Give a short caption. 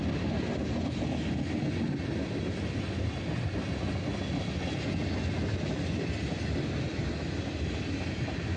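Freight train's tank cars and covered hopper cars rolling past at trackside.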